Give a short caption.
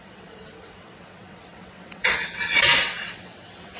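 A few short, sharp clatters of cookware and utensils against a pan and stovetop.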